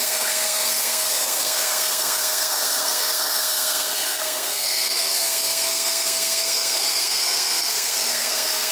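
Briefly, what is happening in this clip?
Wet-pickup vacuum's motor running steadily with a high whine over a rushing hiss of suction, drawing water from a soaked rug.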